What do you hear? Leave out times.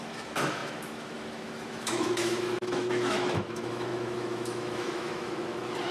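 John Bean tire changer working a large all-terrain truck tire onto its rim.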